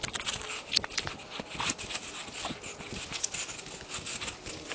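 Feet stamping and scuffing on loose, freshly backfilled soil to pack it down: faint soft thuds with scattered small crackles of dirt.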